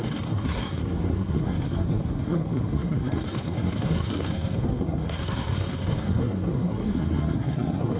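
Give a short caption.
GMC 6500 grain truck's engine running steadily.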